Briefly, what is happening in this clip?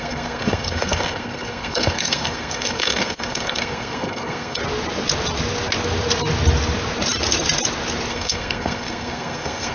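Scattered small clicks, taps and light clinks of hands handling balsa strips and small tools on a wooden workbench.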